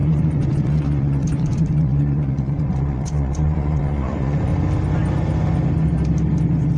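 Cabin noise of a Scania L94UB 6x2 city bus under way: its 9-litre five-cylinder engine and ZF automatic gearbox drone steadily, with light clicks and rattles from the interior. A faint high whine rises about four seconds in.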